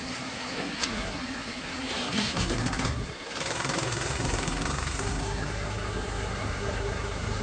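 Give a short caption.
Diesel engine of heavy farm and construction machinery running under changing load, rising and easing.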